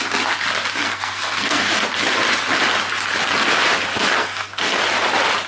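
Crumpled brown kraft packing paper being pulled out of a cardboard box, crinkling and rustling continuously.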